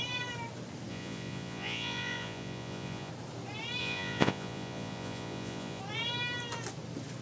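Siamese cat meowing four times, each meow rising then falling in pitch, at the owner who has stepped outside. A single sharp click about halfway through.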